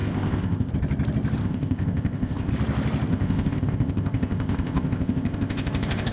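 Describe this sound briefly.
Motorized outrigger boat's engine running steadily under way, with water splashing against the hull and outrigger floats.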